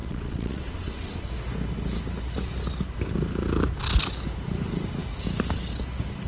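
A domestic cat purring faintly as it rubs against a person, with a short rustle of fur brushing the microphone about three and a half seconds in.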